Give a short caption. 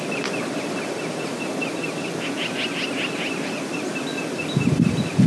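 Steady outdoor rush of river water and wind.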